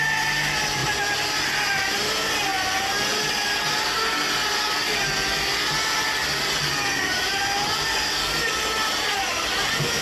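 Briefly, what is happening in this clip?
Electric paint polisher running with cutting compound on flatted 2K paint, a steady motor whine whose pitch keeps wavering up and down.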